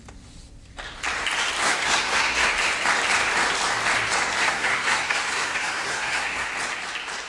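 Audience applauding in an auditorium, starting suddenly about half a second in, holding steady, then thinning out near the end.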